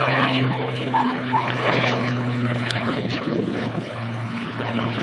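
De Havilland Mosquito's twin Rolls-Royce Merlin V12 engines running with a steady propeller drone, which wavers briefly a little past halfway.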